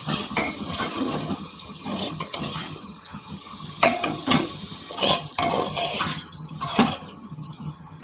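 Metal ladle scraping and knocking against the inside of a pressure cooker pan while stirring sprouted moth beans in masala, in irregular strokes with a few sharper knocks in the second half.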